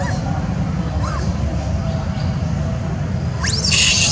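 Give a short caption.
Young long-tailed macaque giving distress screams: a couple of faint arched calls.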